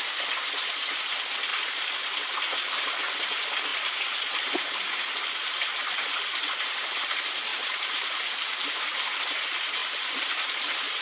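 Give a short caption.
Small waterfall spilling down a rock face: a steady, even rush of falling water.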